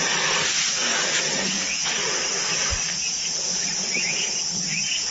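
Insects chirping in a faint, steady, high-pitched chorus, with a few brief higher chirps a little past the middle.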